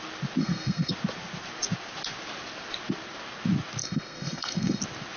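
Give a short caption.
Irregular soft low thuds and rustles with scattered sharp clicks, from hands moving, tapping and brushing against the body and table close to the phone's microphone while signing.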